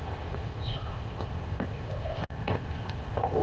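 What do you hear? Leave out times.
Wooden spatula and board knocking and scraping against a frying pan as fish balls are tipped into boiling water and stirred.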